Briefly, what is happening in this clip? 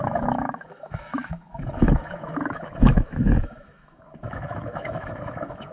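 Scuba breathing through a regulator underwater.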